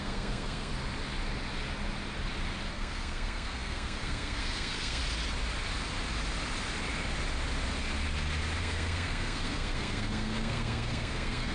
Taoyuan International Airport - in the Airport
in the Airport